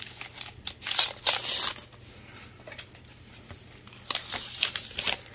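Foil wrapper of a Pokémon trading-card booster pack crinkling in short bursts as it is torn open and the cards are pulled out. Quieter card handling follows, with a few more crinkles near the end.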